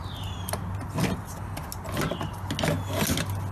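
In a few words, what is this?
wire terminals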